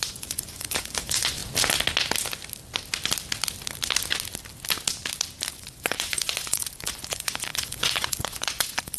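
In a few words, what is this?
wind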